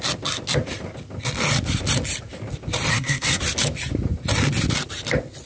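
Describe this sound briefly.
Kitchen knife chopping on a round wooden chopping block as lemongrass stalks are cut into thin rings.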